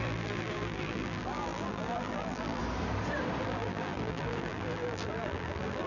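Steady road traffic rumble with a vehicle engine running nearby, and faint distant voices.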